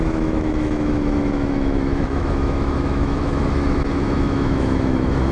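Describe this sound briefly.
Motorcycle engine accelerating hard.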